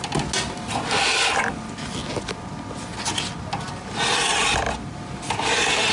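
Open metal chassis of a CA9 power amplifier being turned and slid across a carpet: a click or two, then three rough scraping swishes.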